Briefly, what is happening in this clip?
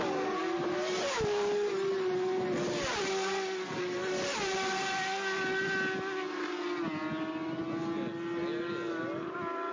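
Racing motorcycles flying past one after another at very high speed. Each engine note falls sharply in pitch as it goes by.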